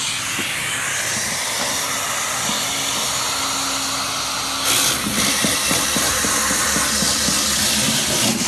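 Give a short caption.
Duct-cleaning vacuum hose pulling air through a floor heat register: a steady, strong hissing rush of air.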